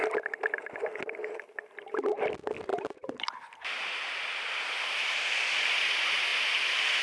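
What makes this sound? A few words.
flowing water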